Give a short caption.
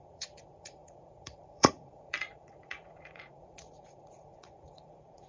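Scattered light clicks and taps from small plastic glitter containers being handled, with glitter and confetti shaken onto slime in a plastic tray.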